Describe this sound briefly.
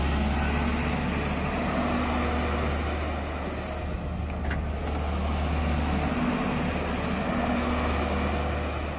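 Tata Hitachi EX210LC Super crawler excavator's diesel engine running steadily.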